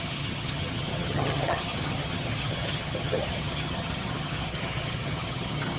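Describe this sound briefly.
Food frying and being stirred in a pan on a gas range.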